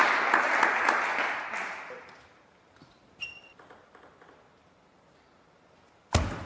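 Applause, many quick hand claps, fading out about two seconds in. Then near silence until a sudden loud sound near the end.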